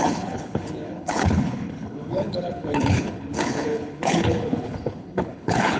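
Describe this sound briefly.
A badminton rally in a large hall.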